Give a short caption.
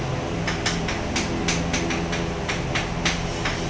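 Chalk tapping and scratching on a chalkboard as an equation is written, an irregular string of sharp taps over a steady low hum.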